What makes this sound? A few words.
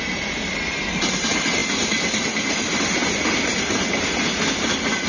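freight train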